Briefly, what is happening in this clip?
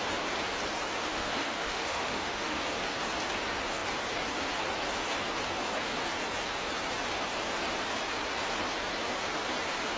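Steady rain falling.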